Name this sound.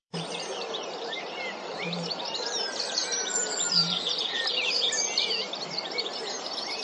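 wind, birds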